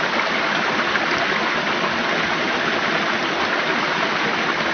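Shallow creek running over flat rock ledges: steady flowing water.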